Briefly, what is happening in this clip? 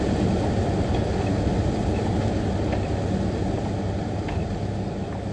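Steady low rumble of a car driving at speed, heard from inside the cabin.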